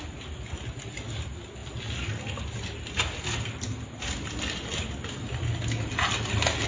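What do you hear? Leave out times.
Small plastic food bag crinkling as it is opened and handled.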